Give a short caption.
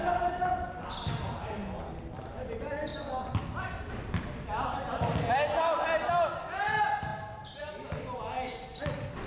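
A basketball being dribbled and bouncing on a hardwood gym floor during play, with players calling out indistinctly, echoing in a large sports hall.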